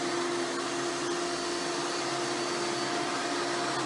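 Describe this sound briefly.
Hoover Dirt Finder Legacy upright vacuum running steadily on carpet: a constant motor whine over airflow rush, varying only slightly as it is pushed back and forth.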